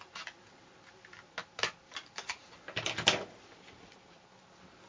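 Paper scissors snipping a strip of paper: a string of short, crisp cuts and clicks, the loudest cluster about three seconds in.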